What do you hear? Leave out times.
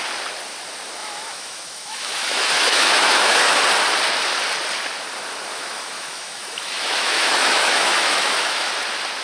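Black Sea surf.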